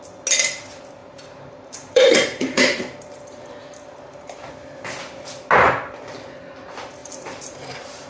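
Scattered clinks and knocks of kitchen things being handled while making coffee: a coffee jar and spoon, and items set down on the counter. The loudest knock comes about five and a half seconds in, with a few lighter clicks near the end.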